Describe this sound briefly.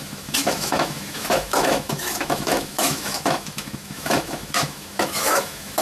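A spoon stirring onions and tomatoes in a metal kadai over a faint steady sizzle.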